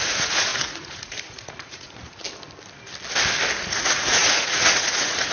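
Thin plastic bag crinkling and rustling as it is handled, in two bouts: one at the start and another from about halfway through, with a quieter spell between.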